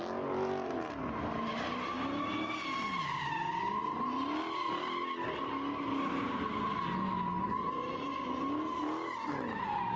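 Car tires screeching in one long, steady squeal as a car does donuts, with the engine revving and its pitch rising and falling each time the car swings around.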